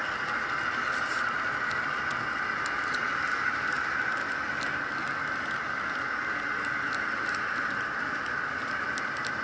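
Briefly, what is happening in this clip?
The mostly brass cars of an S scale model train rolling past on the track: a steady whir with scattered light clicks of wheels on rail.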